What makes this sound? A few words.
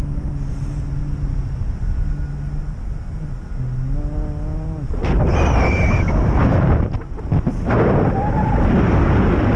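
wind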